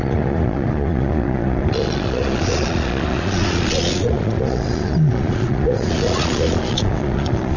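Soft, irregular popping puffs of two smokers drawing on freshly lit tobacco pipes, a corn cob pipe and a briar, to get the tobacco burning. The puffs are faint and quick, with a brief hiss about halfway through.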